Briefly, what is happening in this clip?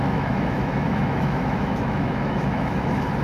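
Steady rumble and rush of an E2 series shinkansen running at speed, heard from inside the passenger car.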